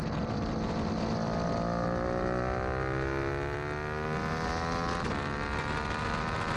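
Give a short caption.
Motorcycle engine heard from an onboard camera at track speed, its revs climbing and falling through corners.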